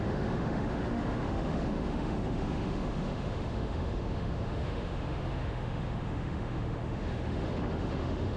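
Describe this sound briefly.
Motorcycle engine running while riding, under heavy wind noise on a helmet-mounted microphone; the engine note rises and falls a few times as the bike speeds up and eases off.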